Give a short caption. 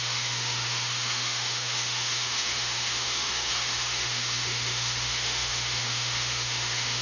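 Boneless chicken thigh pieces sizzling steadily in hot oil in a stainless steel pan as they brown, an even frying hiss over a steady low hum.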